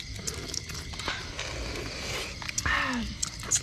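People eating boiled balut (fertilised duck eggs): soft slurping of the broth from the opened shells, with small clicks and crackles of eggshell being cracked and peeled.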